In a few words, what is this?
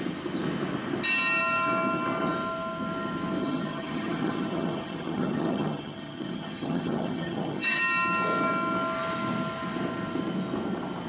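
bell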